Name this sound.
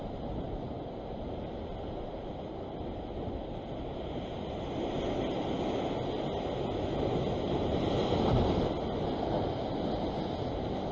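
ocean waves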